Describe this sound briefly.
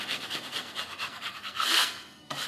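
Steel drywall knife scraped over dried joint compound on drywall, a rough rasping scrape in quick repeated strokes.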